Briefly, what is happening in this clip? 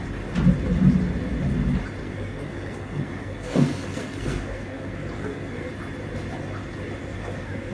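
Low, steady hum of aquarium filter equipment, broken by scattered faint knocks and clatters of things being moved about during a search for a missing siphon head.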